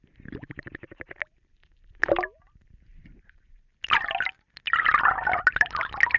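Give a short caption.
Underwater scuba ambience: bubbling and gurgling from a diver's exhaled air.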